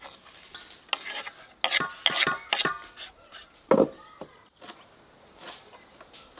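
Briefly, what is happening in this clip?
Kitchen knife chopping fresh herbs on a wooden cutting board: quick, irregular knocks of the blade through the leaves onto the board.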